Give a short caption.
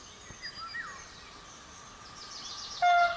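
Songbirds chirping and trilling over the faint low rumble of an approaching electric passenger train.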